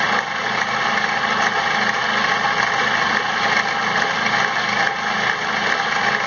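Ripsaw portable bandsaw mill running unloaded on an electric motor powered from a small 20-volt power-tool battery: a steady motor hum and blade whir.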